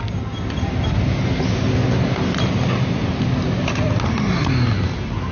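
Shop ambience of indistinct background voices, with several sharp clicks and crackles as plastic meat trays are handled.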